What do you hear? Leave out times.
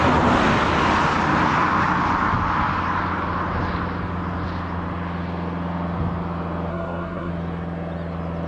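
Vickers VC10's four rear-mounted Rolls-Royce Conway jet engines, far off, running at low power as the aircraft lines up on the runway: a steady hum of several tones.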